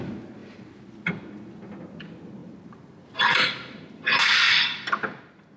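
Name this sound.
bench vise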